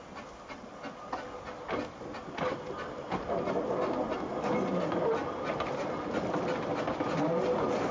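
Narrow-gauge saddle-tank steam locomotive running slowly over pointwork, its wheels clicking over the rail joints and switches against a steady hiss. It grows louder from about three seconds in as the engine draws close.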